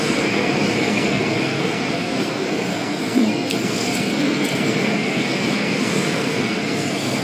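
Automatic car wash heard from inside the car: cloth wash strips swishing and slapping over the glass and body amid water spray and the steady rumble of the wash machinery. A couple of sharp knocks, about three seconds in and near the end.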